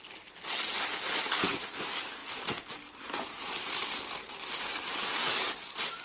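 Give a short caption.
Black plastic bag and tissue paper crinkling and rustling in irregular bursts as a small child handles and pulls at a wrapped parcel in a cardboard box.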